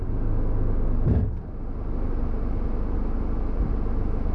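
Electric 4WD winch running under load with a steady drone, hauling its steel line, with one sharp bang about a second in followed by a brief dip before it runs on. The bang was taken for the rope snapping; the steel line had come off the pulley at the anchor.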